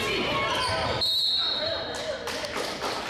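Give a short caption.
Basketball bouncing on a hardwood gym floor, with players and spectators shouting indistinctly, echoing in a large gym.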